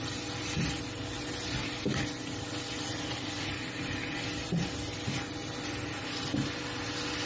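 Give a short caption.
Beef pieces frying with spices in a nonstick pan: a steady sizzle while a silicone spatula stirs, with several short knocks of the spatula against the pan.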